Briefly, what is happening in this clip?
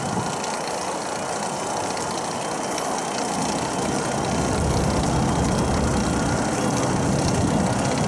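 A boat's engine running steadily while under way on the river, with a low rumble that swells and fades several times.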